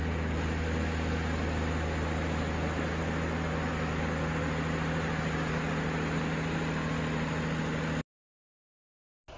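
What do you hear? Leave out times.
New Holland tractor's diesel engine running steadily as the tractor moves slowly across a field pulling an implement.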